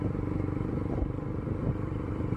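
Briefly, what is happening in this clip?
Bajaj Pulsar NS200's single-cylinder engine running through a custom aftermarket exhaust while riding slowly, with a full, bassy note.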